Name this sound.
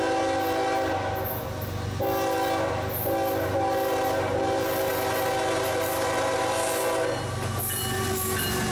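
train horn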